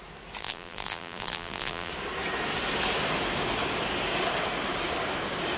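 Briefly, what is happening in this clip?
Regional train passing at speed on the far track.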